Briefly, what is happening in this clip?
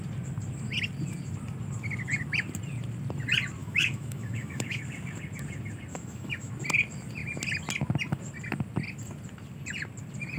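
A flock of hungry young Muscovy ducks calling in many short, high peeps and squawks, scattered irregularly and overlapping.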